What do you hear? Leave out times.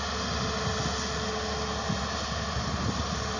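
Hyundai crawler excavator's diesel engine running steadily while it digs mud, with a steady whine that keeps cutting in and out.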